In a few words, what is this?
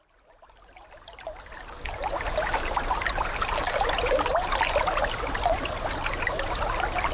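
aquarium water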